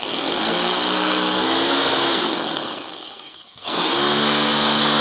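Corded electric drill boring into a concrete roof: the motor spins up to a high whine, runs about two seconds, winds down over a second or so, then starts again just before four seconds in and keeps running.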